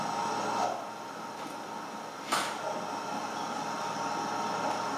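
Steady room hum and hiss, with one sharp click about two and a half seconds in.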